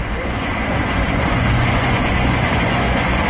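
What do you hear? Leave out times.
Beach ambience: a steady low rumble and hiss of wind and sea, with no distinct events.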